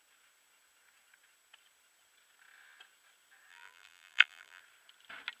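Sparse light clicks and ticks, then one sharp click about four and a half seconds in and a short rustling clatter about a second later.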